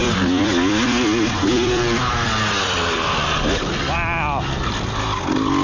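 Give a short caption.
1999 Honda CR250R's 250 cc two-stroke single-cylinder engine under hard riding, revving up in repeated rising pulls and easing off in between, over wind noise on the helmet microphone.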